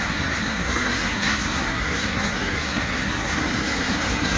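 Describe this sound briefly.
A string of freight wagons rolling slowly along the track while being shunted by an SM42 diesel-electric shunting locomotive, giving a steady, even rumble of wheels on rail with a faint thin squeal held underneath.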